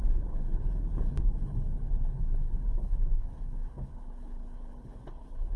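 Car engine and tyre noise picked up by a windscreen dashcam inside the cabin: a steady low rumble that eases off about three and a half seconds in as the car slows for a roundabout.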